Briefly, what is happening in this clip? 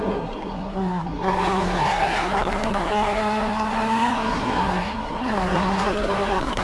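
Honda Civic rally car's four-cylinder engine, heard from inside the cabin, driven hard through the gears: the pitch climbs in long sweeps and falls back sharply at each shift or lift-off.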